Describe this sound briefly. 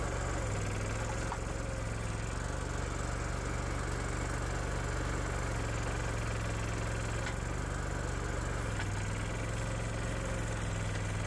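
The Kohler 27 hp Command Pro air-cooled V-twin engine of a Boxer 427 mini skid steer running steadily. Its note shifts several times as the machine's controls are worked.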